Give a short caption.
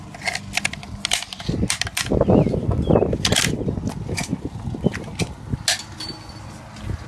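Scattered sharp clicks and knocks of cartridges and a K-31 rifle being handled.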